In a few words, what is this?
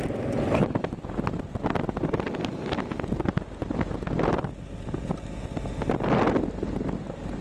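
wind noise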